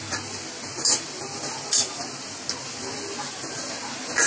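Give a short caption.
Metal spatula clinking and scraping against a steel kadai while onions are stirred in oil.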